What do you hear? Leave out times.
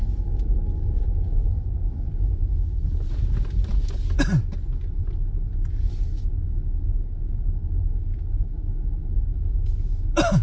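Steady low road and engine rumble heard inside a moving car's cabin, with a few brief sharp sounds over it.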